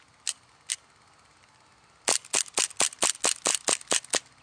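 Novritsch gas-blowback airsoft pistol fire: two single shots about half a second apart, then a rapid string of about ten shots in two seconds, roughly five a second.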